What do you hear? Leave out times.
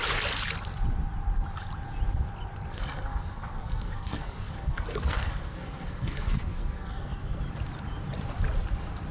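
Water splashing and sloshing around a landing net at the bank as a hooked fish is brought in.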